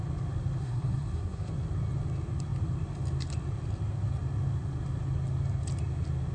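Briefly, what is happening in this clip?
Steady low outdoor rumble.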